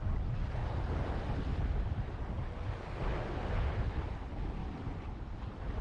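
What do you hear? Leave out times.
Sea surf washing onto a sandy beach, swelling in repeated surges, with steady wind rumbling on the microphone.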